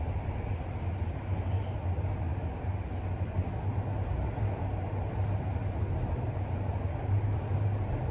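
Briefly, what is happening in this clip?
Toronto Rocket subway train on TTC Line 1 running at speed between stations, heard from inside the car.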